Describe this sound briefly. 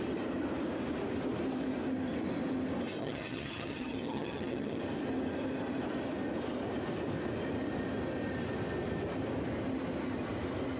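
Freight train of tank cars, covered hoppers, boxcars and gondolas rolling past close by, its wheels rumbling and clattering steadily over the rails. High wheel squeals come several times.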